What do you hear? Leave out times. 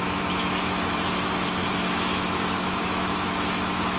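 Circular sawmill running, its large inserted-tooth head saw and drive machinery making a loud, steady mechanical drone with a low hum.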